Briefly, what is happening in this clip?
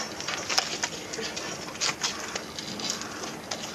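Irregular clicks and knocks, some sharp, over a faint steady low hum.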